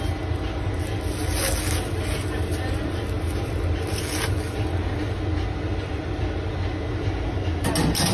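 A ceramic bowl set down and slid onto a steam oven's wire rack, a short burst of scraping and a knock near the end. A few faint rustles of plastic wrap come earlier, and a steady low hum runs underneath.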